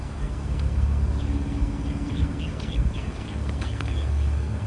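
Low wind noise on the microphone, with a scattering of short, high bird chirps in the middle.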